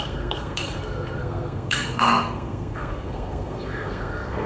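Metal spoon clicking and tapping against a small plastic condiment dish and plate while seasoning is scraped out: a few light clinks, then two louder knocks about one and a half seconds in.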